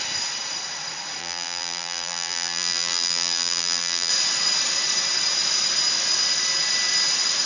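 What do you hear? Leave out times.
Jet aircraft engines running with a steady high-pitched whine over a wash of noise.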